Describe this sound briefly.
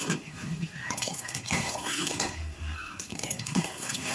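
Metal ladle stirring thick porridge in an aluminium pressure cooker, knocking and scraping against the pot several times.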